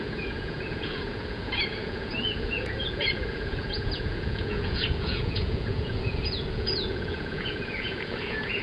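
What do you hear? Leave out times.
Birds chirping.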